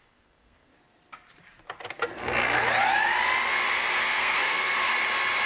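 Festool Kapex sliding miter saw switched on: a couple of clicks, then the motor and blade spin up about two seconds in with a rising whine and settle into a loud, steady high-pitched run.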